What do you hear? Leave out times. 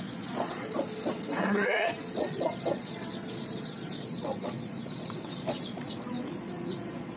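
Farmyard chickens clucking.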